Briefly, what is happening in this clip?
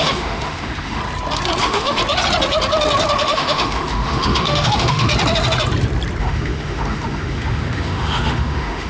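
Electric motor of a radio-controlled 6x6 crawler truck whining in repeated bursts, its pitch rising and falling with throttle, over the steady trickle of creek water.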